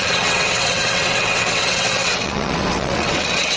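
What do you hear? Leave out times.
Hasatsan H 4000 tractor-mounted tree shaker vibrating an olive tree: a steady loud mechanical rattle and hum from the shaker head and machine, with the shaken branches rustling.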